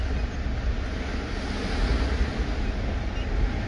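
Steady rumble of a vehicle driving over a sandy track, heard inside the cabin: engine and tyre noise with a strong low drone.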